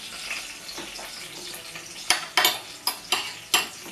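Cooking juices trickling from a pot onto a roast joint on a plate, followed in the second half by about five sharp clinks of metal utensils against the china plate.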